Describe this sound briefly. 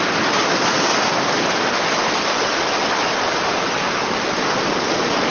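Ocean surf: a continuous rush of breaking waves.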